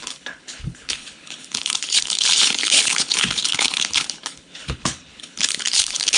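Foil wrapper of a Bowman Chrome baseball card pack crinkling and tearing as it is pulled open by hand, loudest from about one and a half to three and a half seconds in, with the cards slid out and set down.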